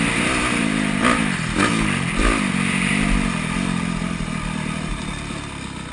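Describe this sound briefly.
2009 Yamaha YZ250F's four-stroke single-cylinder engine revving up and dropping back again and again as the bike is ridden around a motocross track, heard from a helmet-mounted camera.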